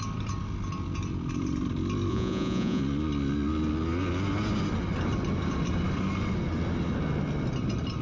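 Dirt bike engine under way off-road, its pitch rising and falling in quick waves as the throttle is worked in the middle, over a steady rushing noise.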